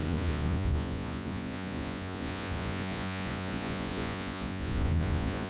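Seaside ambience: waves washing on the shore under a steady hiss, with wind buffeting the microphone in low rumbling gusts that are strongest about a second in and again about five seconds in.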